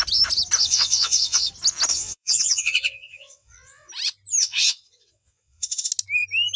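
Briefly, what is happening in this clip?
Compilation of sharp, harsh songbird calls spliced together: a fast trill.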